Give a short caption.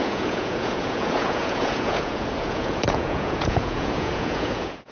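Small surf washing steadily onto a sandy beach.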